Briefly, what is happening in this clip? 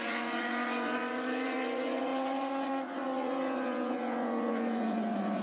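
1980 Ligier JS11 Formula 1 car's Ford Cosworth V8 running at racing speed, its note rising and falling in pitch again and again.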